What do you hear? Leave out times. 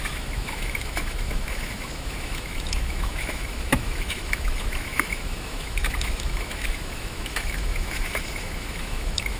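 Kayak paddling on calm water: the paddle blades dip and pull through the water again and again, with small splashes and drips falling from the blades, over a steady low rumble.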